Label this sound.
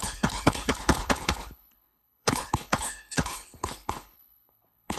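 pistol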